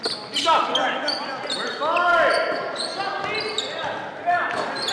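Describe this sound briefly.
Basketball game in a gym: a basketball bouncing on the hardwood court and sneakers on the floor, amid shouting voices of players, coaches and spectators that echo in the hall.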